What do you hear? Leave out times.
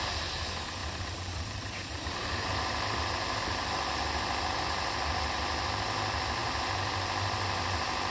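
2020 Hyundai Elantra's DOHC 16-valve four-cylinder engine idling steadily in a running test of the engine, its level and pitch shifting slightly a few times.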